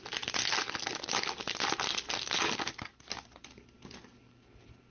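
Baseball card pack's plastic foil wrapper crinkling and tearing as it is pulled open, a dense run of crackles that stops about three seconds in.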